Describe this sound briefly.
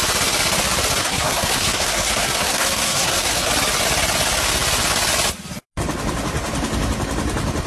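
Belt-fed machine gun firing long, rapid continuous bursts.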